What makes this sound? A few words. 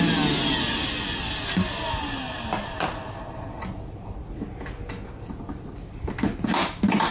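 vacuum cleaner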